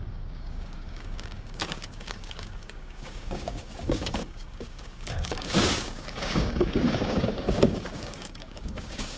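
Plastic trash bags and snack packaging crinkling and rustling, with scattered knocks and scrapes, as gloved hands and a reacher-grabber rummage through dumpster trash. The handling is busiest and loudest through the middle.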